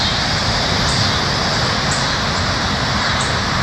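Steady outdoor background of distant rush-hour road traffic under a constant high drone of singing cicadas.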